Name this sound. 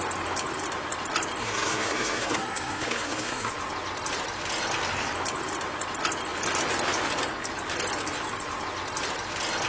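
toy concrete mixer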